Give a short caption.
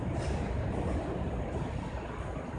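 R46 subway train pulling into the terminal station: a steady rumble of steel wheels on the rails.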